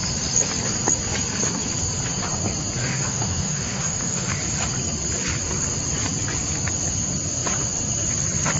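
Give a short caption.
Steady, high-pitched insect chorus, with scattered rustles and clicks of someone walking through cassava foliage.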